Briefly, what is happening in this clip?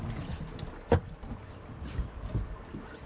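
Wind and water noise around a small open boat, with scattered knocks and clicks.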